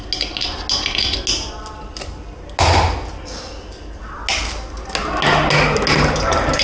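Light taps and clicks with one sharper knock about two and a half seconds in. From about two-thirds of the way through, mustard oil is poured from a bottle in a stream into an empty aluminium kadhai.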